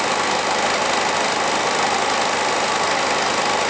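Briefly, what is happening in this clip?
Home-movie film projector running: a steady, unchanging mechanical whir of its motor and film transport.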